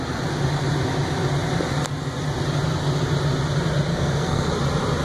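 Ford F-350's air-conditioning blower running hard, a steady rush of air that builds over the first second, over the truck's idling engine. One light click about two seconds in.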